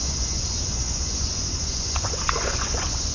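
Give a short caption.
Steady, high-pitched shrilling of summer insects.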